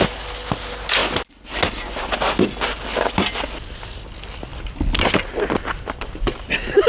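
Metal snow shovels scraping and chopping into packed snow, then a BMX bike rolling on asphalt with a heavy thump about four and a half seconds in as the rider falls. A burst of laughter near the end.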